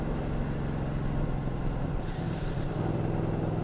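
Ducati 1299 Panigale's L-twin engine running at a steady cruise, its note unchanging, with wind noise on the microphone.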